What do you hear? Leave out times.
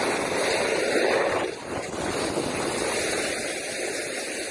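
Steady rushing noise of wind and of sliding over packed snow on a ski slope, rising and falling in strength.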